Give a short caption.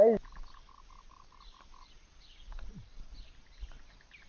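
Forest animal calls.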